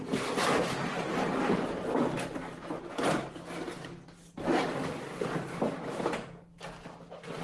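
A large stiff backdrop sheet rustling and scraping as it is handled and slid into a photo light box. There is a string of separate rustles and light knocks, and they grow sparse near the end.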